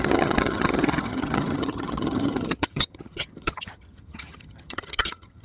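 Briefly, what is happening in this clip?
Small hand ratchet clicking in quick runs as the bolts holding a trencher's rubber guard are loosened, between scattered metal clinks and scrapes.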